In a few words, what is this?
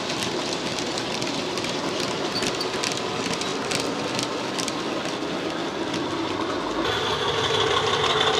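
model train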